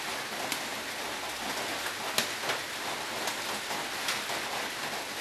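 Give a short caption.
Aluminium moka pot brewing on a gas burner: a steady crackling hiss with many scattered sharp pops as coffee is forced up the central spout and spatters into the upper chamber.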